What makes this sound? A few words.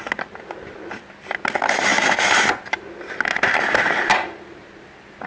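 toy viewer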